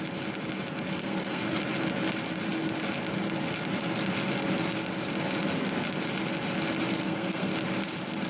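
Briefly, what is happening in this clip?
Stick-welding (SMAW) arc of a 5/32-inch 7018 electrode on DC electrode-positive at about 150 amps, crackling and frying steadily as a bead is run, with a steady underlying hum.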